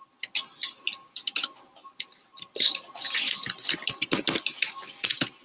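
Typing on a computer keyboard: quick keystroke clicks, sparse at first and coming in a fast run from about halfway through, with a few heavier strokes among them.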